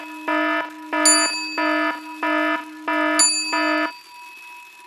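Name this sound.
bell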